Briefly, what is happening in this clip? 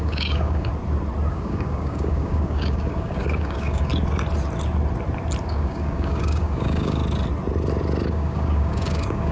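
Calico cat purring steadily while being stroked under the chin.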